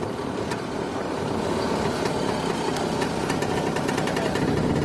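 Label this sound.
motorcycle engine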